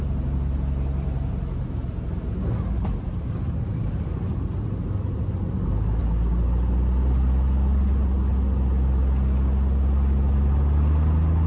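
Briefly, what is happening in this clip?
Maule M-6 light aircraft's piston engine and propeller running loud and steady, heard from inside the cockpit.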